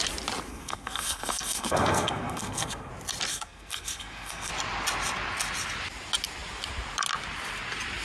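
Knife chopping fresh green herbs on a chopping board: a run of sharp, irregular taps, with one louder knock near the end.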